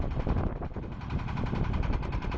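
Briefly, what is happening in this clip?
Diesel-powered water well drilling rig running.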